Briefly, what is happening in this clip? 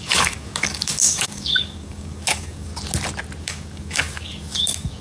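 Clear slime with shell-shaped and hexagonal glitter being stretched, folded and squeezed by hand, giving sharp crackling pops and clicks.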